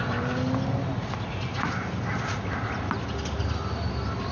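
Two faint, sharp pocks of a tennis ball being hit during a rally, a little over a second apart.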